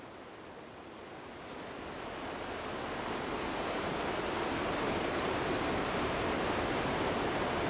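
Lake waves breaking and washing onto a rocky shore: a steady rush of surf that grows louder about one and a half seconds in and then holds.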